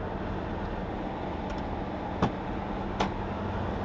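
Cabin sound of a 1999 Land Rover Discovery 2's Td5 five-cylinder turbodiesel driving at about 60 km/h and 2000 rpm: steady engine and road noise. Two sharp clicks come about two and a half and three seconds in.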